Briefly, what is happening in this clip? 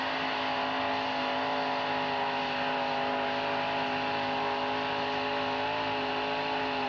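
Modified pulling tractor's racing engine at full throttle, dragging a weight-transfer sled.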